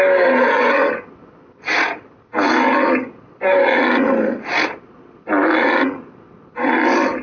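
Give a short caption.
Cape buffalo calls.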